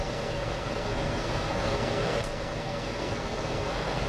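Steady rushing background noise with a low hum under it and a faint click about two and a half seconds in.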